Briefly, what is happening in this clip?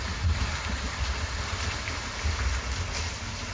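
Wind buffeting the microphone: an uneven low rumble that rises and falls in gusts throughout, over a faint outdoor hiss.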